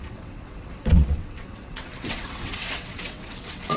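Filling a plastic piping bag with stiff boiled icing: a dull thump about half a second in, soft rustling of the bag, then a louder scrape near the end as the spatula goes back into the stainless-steel mixing bowl.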